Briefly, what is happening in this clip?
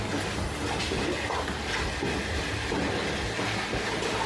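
Wooden spoon stirring grated coconut through melted panela syrup in a pot, with repeated scrapes and light knocks of the spoon against the pot, over a low steady hum.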